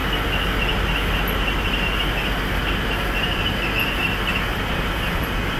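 00-gauge model trains running round the curved tracks of a helix: a steady rolling noise with a high, wavering whine from wheels and motors, over a low hum.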